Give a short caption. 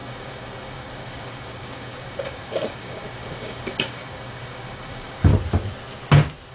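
Beef strips frying in a pan, a steady low sizzle over a constant hum.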